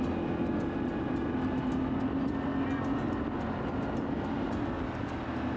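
Side-by-side utility vehicle's engine running steadily as it drives along a farm lane.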